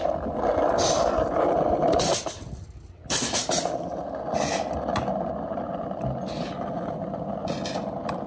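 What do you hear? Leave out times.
Stunt scooter wheels rolling over concrete ramps and pavement.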